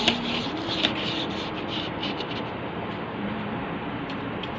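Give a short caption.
Paintbrush scrubbing paint onto the inside wall of a cardboard box.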